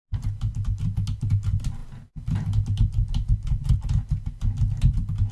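Typing on a computer keyboard: a quick, steady run of key clicks, broken by a short pause about two seconds in.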